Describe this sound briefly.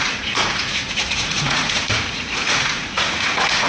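Clear plastic cling film crinkling and crackling as it is pulled and stretched around a person's body, with irregular sharp crackles.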